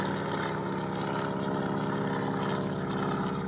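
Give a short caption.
Air Tractor AT-402 and AT-301 crop dusters flying low, their engines and propellers droning steadily.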